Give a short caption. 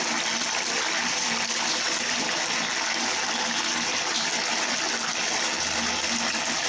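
Taro leaves in coconut milk boiling hard in a pan, a steady bubbling.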